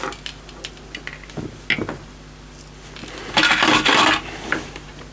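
Small metal tools and wire being handled on a workbench: a few light clicks, then a short rattling clatter about three and a half seconds in.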